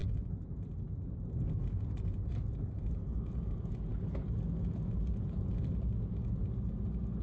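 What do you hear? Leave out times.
A moving vehicle's engine and road noise.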